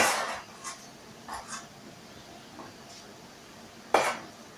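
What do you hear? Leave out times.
A spoon scraping and clinking against the sides of a pot while stirring a wet mix of cottage cheese and milk, in irregular strokes.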